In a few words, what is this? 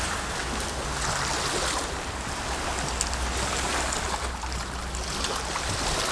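sea waves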